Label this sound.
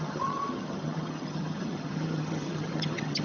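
animal call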